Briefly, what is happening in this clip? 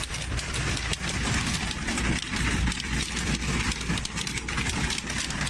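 Dense clatter of hail pelting a vehicle's windshield and body, heard from inside the cab, over a steady low rumble of the engine and tyres on the road.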